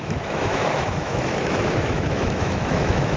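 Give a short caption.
Wind rushing over the microphone over the rumble of the Buggy Rollin wheeled suit's inline wheels rolling fast down an asphalt road.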